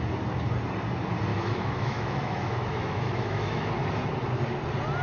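Dirt-track race car engines running in a steady, loud drone.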